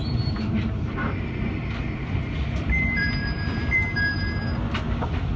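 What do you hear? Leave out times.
Kanto Railway KiHa 2000 diesel railcar running slowly into a terminal platform.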